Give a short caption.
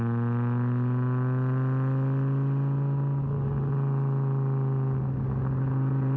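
Audi S4's built 2.2-litre AAN turbocharged five-cylinder engine through a full 3-inch exhaust with no muffler, heard at the tailpipe. It holds a steady note while cruising.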